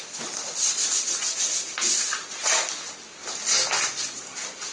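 A hand rubbing a waxing strip down onto waxed skin in a series of uneven rubbing strokes, a couple of them sharper near the middle.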